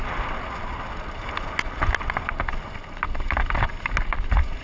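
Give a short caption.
Downhill mountain bike rolling fast over a rocky dirt and gravel trail: tyres crunching on loose stones.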